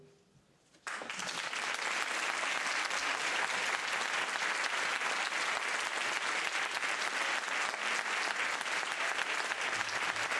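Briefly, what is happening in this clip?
The ensemble's last held chord dies away.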